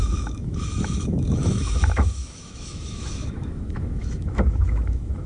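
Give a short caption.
Wind buffeting an action camera's microphone and water slapping a plastic kayak hull, with the mechanical winding and clicking of a spinning reel cranked under load from a hooked fish.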